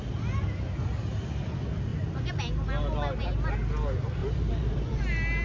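Busy street ambience: crowd chatter over a steady low rumble of traffic, with bits of high-pitched nearby voices around the middle and again at the end.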